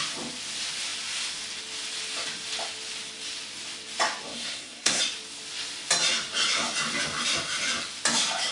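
Leftover cooked rice sizzling in a hot frying pan as a metal spatula presses and turns it, with several sharper scrapes of the spatula against the pan.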